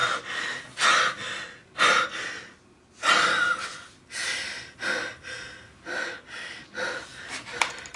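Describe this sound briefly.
Rapid typing on a computer keyboard in irregular bursts, mixed with sharp gasps and heavy breaths.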